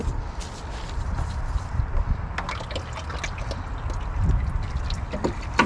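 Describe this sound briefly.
Engine oil trickling and dripping from the Kioti DK4510's oil filter mount as the old filter comes off, with a few light clinks.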